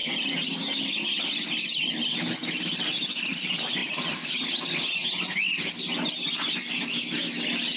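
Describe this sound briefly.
Dense, steady chatter of many caged birds chirping at once.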